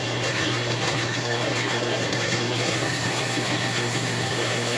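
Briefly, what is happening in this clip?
Metal lathe running steadily, a motor hum with a thin steady whine above it, as it spins an aluminium chainsaw piston.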